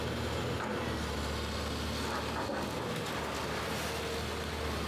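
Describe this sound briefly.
Caterpillar 328C hydraulic excavator's diesel engine running under load, its note swelling and dropping as the arm works, with crunching of brick and timber as the bucket pulls at the walls.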